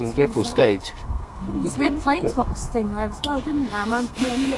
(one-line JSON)
{"title": "Efford Walk Two: Unity park - Unity park", "date": "2010-09-24 17:14:00", "latitude": "50.39", "longitude": "-4.11", "altitude": "99", "timezone": "Europe/London"}